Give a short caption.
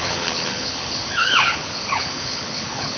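Insects trilling steadily at a high pitch.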